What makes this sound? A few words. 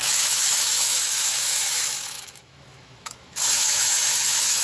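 power ratchet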